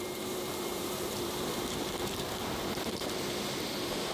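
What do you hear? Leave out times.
Miele S228i cylinder vacuum cleaner running with a steady motor whine while its floor head is pushed back and forth over carpet, picking up scattered oats and sand.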